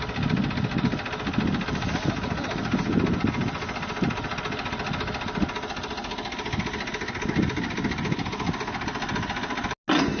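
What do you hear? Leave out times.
The Hitachi EX120 excavator's diesel engine running at idle with a knocking clatter and irregular low pulses.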